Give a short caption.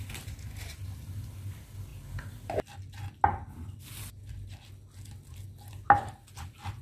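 Stone pestle knocking and grinding in a stone mortar (ulekan and cobek) as chilies, shallots and tomato are crushed into sambal: irregular sharp knocks over a steady hiss.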